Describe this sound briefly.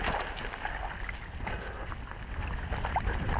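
Sunn Charger S1 mountain bike descending a dirt trail: tyres rumbling over the ground with scattered sharp knocks and rattles from the bike, and wind buffeting the microphone.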